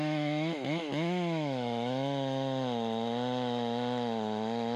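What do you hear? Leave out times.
Ported Stihl 461 chainsaw with a 28-inch bar running at high revs, cutting through a tamarack log.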